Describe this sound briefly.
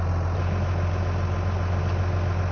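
Tractor engine running at a steady idle, an even low drone.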